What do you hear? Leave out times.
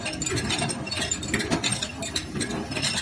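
Automatic L-bolt (anchor bolt) bending machine running continuously: a dense, steady metallic clatter with constant clinking of steel rods and bent bolts knocking against each other.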